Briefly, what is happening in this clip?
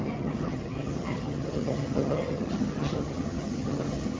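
Running noise of a JR EV-E301 (ACCUM) battery-electric train heard inside the car: a steady rumble of wheels on the rails as it travels at speed.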